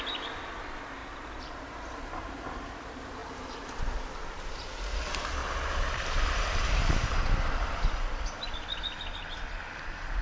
Olsztyn, Deszcz z brzozą - Suburb street
Olsztyn, Poland, 28 April 2007